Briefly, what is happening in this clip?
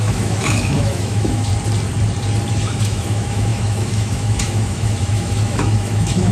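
Water running steadily from a tap into a sink over a steady low hum, with a few light knocks.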